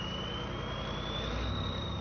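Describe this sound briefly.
Ford 7.3 IDI diesel's new Borg Warner S257 SX-E turbo whistling as the engine is revved, heard at the exhaust pipe.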